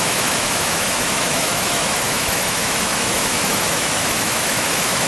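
Rushing water of a shallow river rapid: a steady, loud hiss of whitewater, with one short thump near the end.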